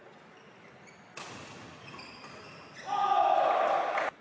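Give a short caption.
Doubles badminton rally on a wooden indoor court: shoes squeaking and racquets striking the shuttlecock, with loud shouts.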